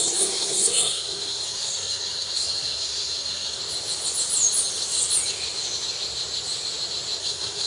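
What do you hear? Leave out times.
Forest ambience: a steady, high insect trill. Over it come a few thin, very high bird calls, each a quick run of notes ending in a downward slur.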